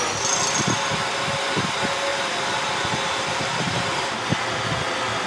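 Steady mechanical whirring noise of workshop machinery, with a few light knocks.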